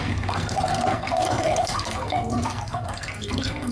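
Water pouring and dripping from a mesh net bag of small fish as it is lifted out of a bucket, splashing back into the water below. Heaviest in the first couple of seconds, thinning to drips.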